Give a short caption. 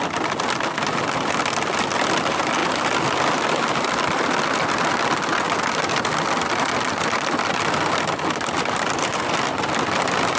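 Steady rain falling, with the ticks of individual drops landing close by; it grows slightly louder over the stretch.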